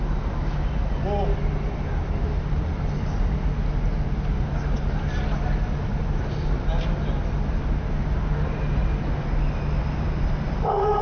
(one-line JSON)
{"title": "Schiffbauerdam, Berlin, Deutschland - Government quarter, Sunday evening ambience", "date": "2021-05-23 21:05:00", "description": "Berlin, Schiffbauerdamm, Government quarter, between buildings, river Spree, Sunday evening after the relaxation of Corona lockdown rules\n(SD702, DPA4060)", "latitude": "52.52", "longitude": "13.38", "altitude": "33", "timezone": "Europe/Berlin"}